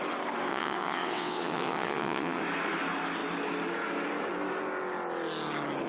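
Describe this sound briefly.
Thunder Truck pickup-bodied race trucks racing on a paved short oval: several engines running hard together, their pitch rising and falling again and again as the trucks pass and lift for the turns.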